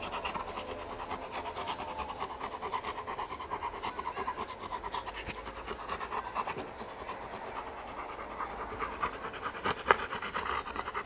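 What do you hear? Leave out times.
Rottweiler panting rapidly close up.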